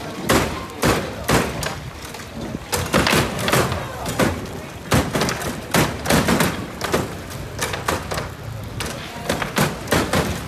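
Foosball game in play: the ball and the rod-mounted players knocking against each other and the table walls, making an irregular run of sharp clacks and thuds, sometimes several in quick succession.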